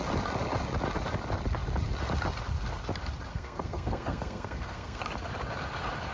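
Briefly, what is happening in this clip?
Skis hissing and scraping over packed snow on a downhill run, with wind buffeting the microphone.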